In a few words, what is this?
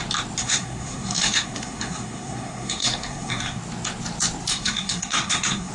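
pistol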